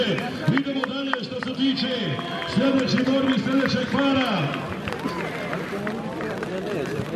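A man's voice calling out in short, rhythmically repeated rise-and-fall shouts, with a few sharp clicks about half a second in.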